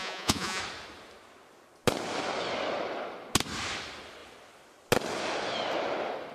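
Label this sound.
firework cake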